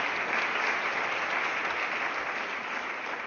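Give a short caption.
Audience applauding, the applause slowly fading.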